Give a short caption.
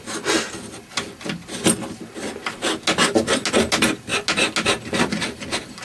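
Hose fittings being threaded on by hand at the ports of a geothermal pump unit.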